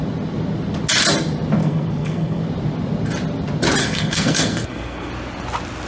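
Vertical window blinds clattering as a cat jumps onto them and climbs: one sharp rattle about half a second in and a quick run of clacks around three and a half seconds in.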